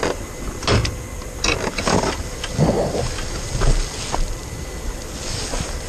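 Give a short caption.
Scattered rustles, scuffs and knocks as a rider climbs off a parked motorcycle: riding gear brushing and boots scraping on gravel. The engine is off.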